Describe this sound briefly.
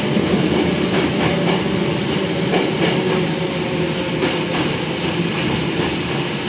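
Hakone Tozan Railway train running, heard from inside the car: a steady rumble of wheels on rail, with faint clicks as the wheels pass over rail joints.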